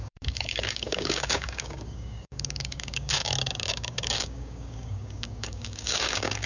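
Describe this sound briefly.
Plastic wrapping on a Mini Brands capsule ball crinkling and tearing as it is slit open and peeled off, in four short bursts with quieter gaps between.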